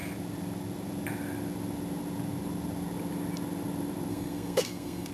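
Steady low motor hum, with one sharp click about four and a half seconds in.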